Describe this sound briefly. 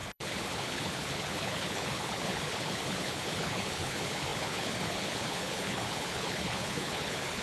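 Mountain stream running full after rain, water rushing and splashing over rocks in small cascades: a steady rush.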